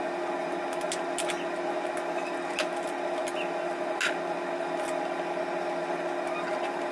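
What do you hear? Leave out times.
Cooked crab shells being cracked and pulled apart by hand, with clicks of a knife and shell pieces on the counter.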